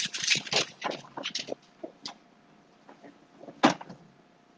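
Marker scratching on a small card in quick short strokes for the first couple of seconds, then a few separate strokes, the sharpest a little before four seconds in.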